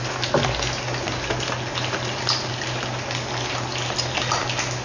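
Several young puppies lapping and smacking at soft mush in a shared bowl, a steady scatter of small wet clicks and slurps, over a steady low hum.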